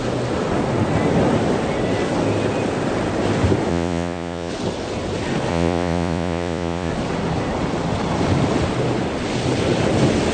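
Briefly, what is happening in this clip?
Wind blowing across the camera's microphone.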